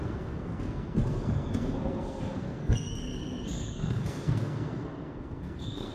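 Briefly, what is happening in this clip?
A squash rally: the ball cracks off rackets and the front and side walls again and again, with short high squeaks of court shoes and thudding footsteps on the wooden floor.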